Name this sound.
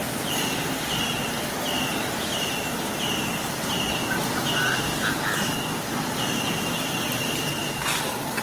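animal call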